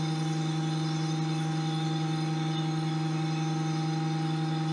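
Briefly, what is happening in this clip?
A steady electrical hum: one low tone with fainter, higher tones above it, unchanging throughout.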